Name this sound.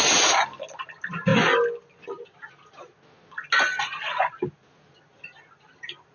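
water tap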